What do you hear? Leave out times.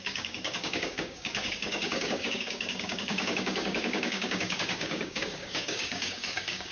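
Bioloid GP humanoid robot walking on a tabletop: its Dynamixel AX-18A servos and feet give a dense, rapid clatter of ticks that runs on with only brief pauses.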